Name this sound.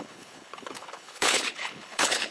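rifle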